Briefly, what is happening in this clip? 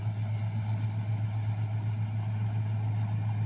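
New Holland 1545 combine harvester running under load while harvesting rice: its engine and threshing machinery make a loud, steady low drone that holds even throughout.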